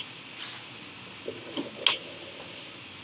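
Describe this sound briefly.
A few sharp clicks against a quiet room.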